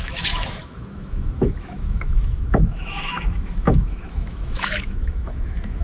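Water lapping and slapping against a plastic fishing kayak's hull over a low wind rumble, with scattered short clicks and a few brief splashy bursts while the angler fights a fish on a bent rod.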